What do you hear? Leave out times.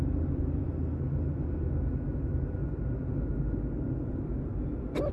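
Steady low rumble of a car's cabin on the move, with two sharp hiccups.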